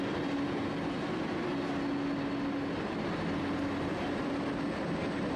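Boeing 747 jet engines running at taxi power: a steady, even rumble with a faint hum that comes and goes.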